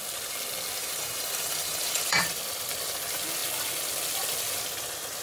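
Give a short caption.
Ayamase stew being spooned out of a stainless steel pot with a serving spoon over a faint steady sizzle.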